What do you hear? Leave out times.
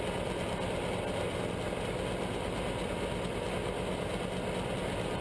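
Guimbal Cabri G2 helicopter in cruise flight, heard from inside the cabin: the steady drone of its four-cylinder Lycoming piston engine and rotors, holding an even pitch and level throughout.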